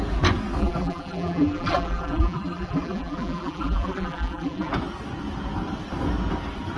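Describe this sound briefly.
JCB backhoe loader's diesel engine running steadily under digging load while the backhoe bucket works soil, with scattered short knocks and clanks from the bucket and arm.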